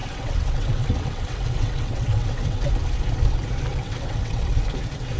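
Low, uneven rumble of wind buffeting the microphone on an open boat deck, wavering in loudness, with no distinct clicks or tones.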